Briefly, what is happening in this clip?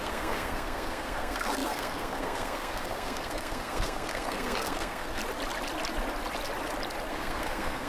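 Water trickling and gurgling steadily.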